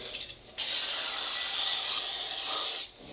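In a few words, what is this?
cooking spray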